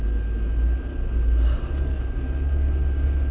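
Lada Niva Bronto's engine and drivetrain running as a steady low rumble, heard from inside the cabin while driving an unpaved forest track.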